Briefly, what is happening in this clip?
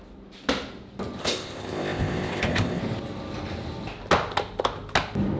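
Bakery work noise: scattered sharp knocks and clatter.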